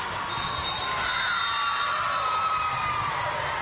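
Steady crowd din of a volleyball hall with several matches in play: players and spectators cheering and shouting, with some long held calls and ball strikes, echoing in the large hall.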